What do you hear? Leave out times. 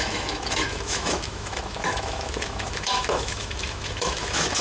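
Wooden spoon stirring a thick tomato and paprika paste in a stainless steel pot, with irregular knocks of the spoon against the pot's side and bottom. A faint sizzle of the paste frying runs underneath.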